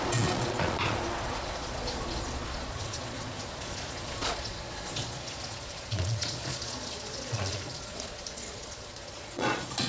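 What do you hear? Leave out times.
Wonton dumplings deep-frying in hot oil in a steel wok, a steady sizzle. A few sharp knocks cut through it.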